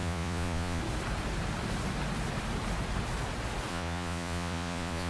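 Steady, even rushing noise with a low rumble underneath, unchanging throughout.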